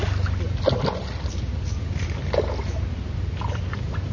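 Water splashing and sloshing in a few short irregular bursts as a pacu (bawal) thrashes at the surface of a fishing pond, over a steady low rumble of wind on the microphone.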